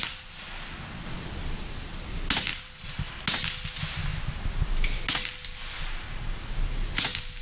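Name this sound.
air rifle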